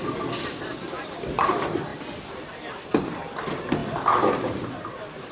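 Bowling alley din: a steady rumble with several sharp clatters of balls and pins, over a background of voices.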